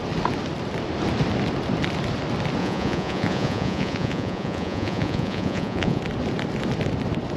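Strong blizzard wind buffeting the microphone: a steady, heavy rumble with a few faint ticks.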